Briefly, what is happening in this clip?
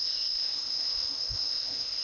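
Steady, faint high-pitched insect drone of the swamp forest.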